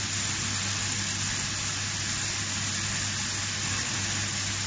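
French fries frying in a pan of hot oil: a steady, even sizzle, with a low constant hum underneath.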